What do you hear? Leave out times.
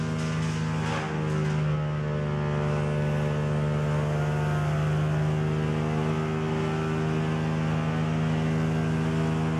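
Two-stroke chainsaw running near full throttle.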